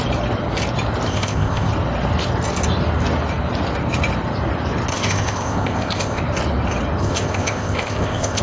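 Footsteps of a procession walking on a paved street: irregular light taps and clicks over a steady low background noise.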